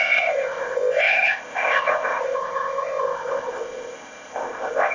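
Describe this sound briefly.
Recorded coyote howls played back through a speaker.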